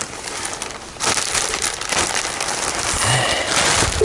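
Plastic wrapping of a toilet-paper multipack crinkling as it is pulled out from under a duvet and handled, with the bedding rustling. Quieter rustling at first, then loud, dense crinkling from about a second in.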